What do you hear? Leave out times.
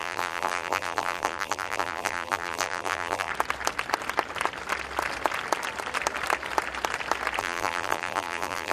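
Audience applauding.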